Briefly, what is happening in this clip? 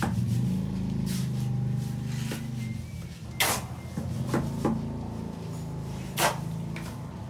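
Construction-site noise.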